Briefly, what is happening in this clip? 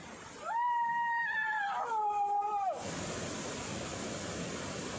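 Steady rush of a small waterfall pouring between boulders, with four long, high held calls over it, gliding up or down at their ends, from men bathing under the falling water.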